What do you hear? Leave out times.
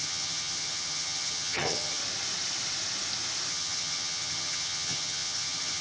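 Potato strips deep-frying in hot oil in a frying pan: a steady sizzle. About eight sharp clicks and knocks stand out above it.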